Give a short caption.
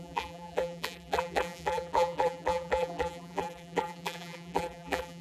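Close-up eating sounds.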